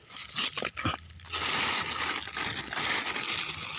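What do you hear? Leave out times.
A plastic bag rustling and crinkling as it is handled and pulled open, with short crackles and clicks in between.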